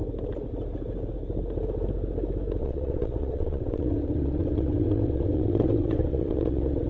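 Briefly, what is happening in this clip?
Honda NC700 parallel-twin motorcycle engine running steadily while riding a rough dirt track, with many small clicks and clatter from stones under the tyres.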